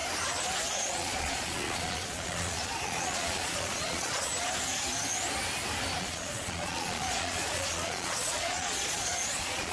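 Slot cars racing: their small electric motors whine, rising and falling in pitch as they speed up and slow down around the lap, with a rush as the pack goes past about every two seconds.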